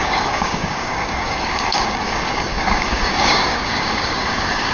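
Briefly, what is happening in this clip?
Steady rush of wind and tyre noise from a bicycle ridden off-road, picked up by a head-mounted action camera.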